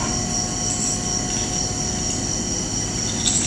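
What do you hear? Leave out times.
Insects trilling steadily, a continuous high-pitched pulsing trill.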